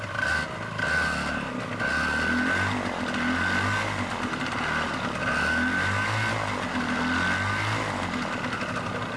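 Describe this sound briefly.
Miniplane Top 80 paramotor's single-cylinder two-stroke engine running on a ground test after a freed, previously stuck piston ring, propeller turning: the throttle is blipped up and down repeatedly.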